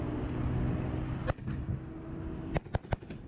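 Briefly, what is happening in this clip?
Scattered gunfire from blank-firing small arms.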